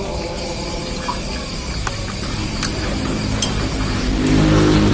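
Night insects chirping steadily, with a few light clicks of skewers and cutlery on plates. A low droning hum swells louder near the end.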